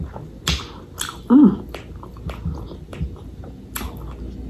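Close-miked chewing of a soft bread roll, with sharp wet mouth clicks scattered through and a brief hummed "mm" about one and a half seconds in.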